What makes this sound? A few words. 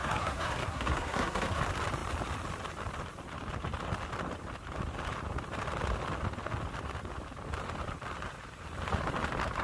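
surf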